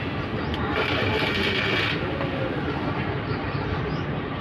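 Stick-welding arc sizzling and crackling in short runs: a burst lasting about a second starting about a second in, and a brief one near the end, with quieter noise between.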